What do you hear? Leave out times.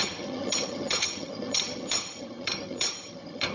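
Ball-peen hammer tapping small chunks of 50% silver solder flat on a steel railroad-track anvil.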